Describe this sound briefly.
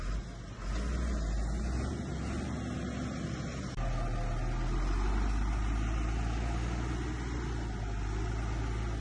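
Heavy diesel earthmoving machinery running steadily.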